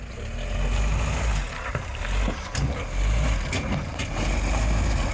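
Mahindra Thar crawling up over rocks, its engine pulling under load and growing louder about half a second in, with a few sharp knocks of stones under the tyres.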